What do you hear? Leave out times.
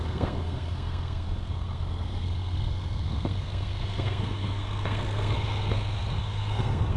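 Steady low rumble of vehicles running.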